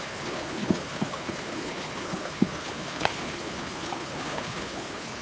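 Horse grazing: a handful of short, sharp crunches as it tears and chews grass, over a steady rushing background noise.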